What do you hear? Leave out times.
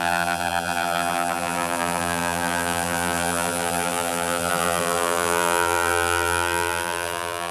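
Turbine-powered RC Chinook model helicopter (Jakadofsky 5000 turbine, twin 1.5 m rotors) making a low pass.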